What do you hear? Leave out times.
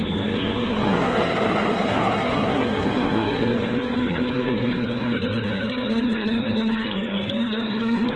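Quadcopter drone's electric motors and propellers whining steadily at one pitch, heard from the onboard camera.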